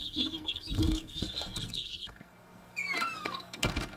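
A brooder full of newly hatched chicks peeping, a dense run of rapid high chirps that cuts off a little past halfway. A short falling squeak and a sharp knock follow near the end.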